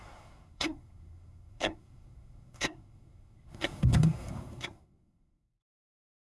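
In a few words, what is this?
clock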